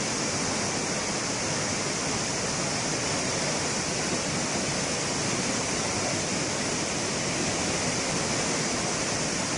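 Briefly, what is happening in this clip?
Iguazu Falls' waterfalls pouring, a loud, steady rush of heavy falling water that holds even throughout, heard close from the foot of the falls.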